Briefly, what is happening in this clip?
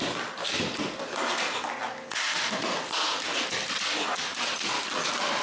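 Rottweiler chewing and worrying a plastic frisbee: a continuous jumble of clicks and scrapes of teeth on the plastic, mixed with the dog's own vocal noises.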